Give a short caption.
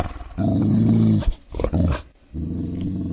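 A leashed pit bull growling in long, steady low growls broken by short pauses.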